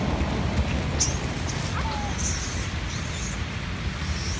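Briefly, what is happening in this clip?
Steady low rumble of vehicle engines.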